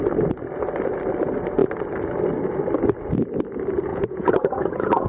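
Muffled rushing and gurgling of water around a camera held underwater, a steady noisy wash with a faint high hiss above it.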